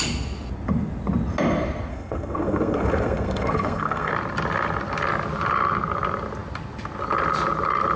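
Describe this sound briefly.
Steel jaws and brass pads being handled and fitted on a large three-jaw lathe chuck.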